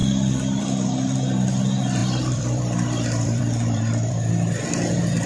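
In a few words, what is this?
truck engine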